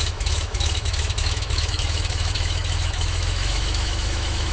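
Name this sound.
aircraft engine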